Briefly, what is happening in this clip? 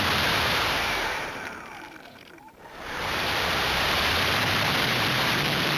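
Multiplex FunJet Ultra's motor and propeller heard from an onboard camera under heavy wind rush.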